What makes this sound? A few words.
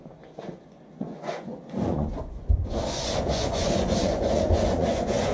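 sandpaper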